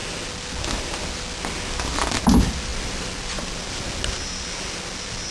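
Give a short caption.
Steady background hiss with a sharp click.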